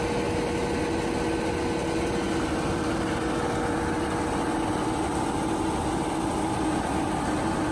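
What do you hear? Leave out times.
Forestry mulcher running steadily, with a dense engine noise and a constant whine on top.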